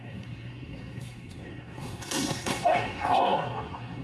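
Steel training swords striking, a couple of sharp clashes and hits about two and a half seconds in, then loud shouts as the exchange ends.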